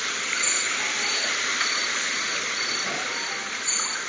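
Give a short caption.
Night forest ambience.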